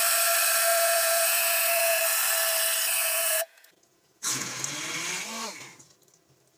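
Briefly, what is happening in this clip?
Electric hand (immersion) blender running with a steady high whine as it purées cooked lentils in a pot.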